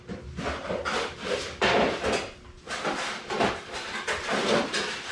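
Irregular clattering and knocking of tools and parts being handled on a workbench, with one sharper knock about two seconds in.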